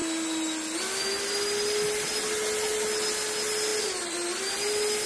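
Electric ducted fan running hard: a loud rushing whine whose pitch steps up about a second in, dips briefly a little after four seconds, then starts to fall away at the end as the fan slows.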